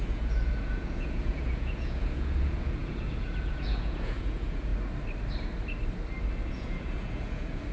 Fuxinggang Station, Beitou District - station platform
In the MRT station platform, Waiting for the train
Binaural recordings, ( Proposal to turn up the volume )
Sony PCM D50+ Soundman OKM II